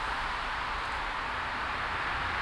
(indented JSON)
{
  "title": "Brück, Köln, Deutschland - Refrath, footway tunnel under highway A4",
  "date": "2013-07-18 15:00:00",
  "description": "Inside another narrow footway tunnel underneath the highway A4. The sound of the constantly passing by traffic that is resonating inside the concrete tube.\nsoundmap nrw - social ambiences and topographic field recordings",
  "latitude": "50.95",
  "longitude": "7.11",
  "altitude": "82",
  "timezone": "Europe/Berlin"
}